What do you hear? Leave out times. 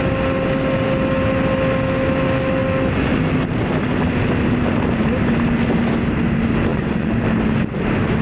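Motorcycle engine running at steady highway cruising speed, with heavy wind and road noise.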